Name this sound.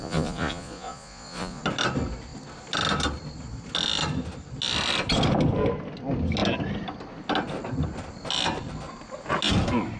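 tractor engine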